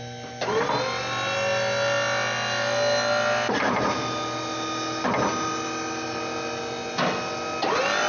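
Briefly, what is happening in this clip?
Designed effects for powered armour assembling around a body.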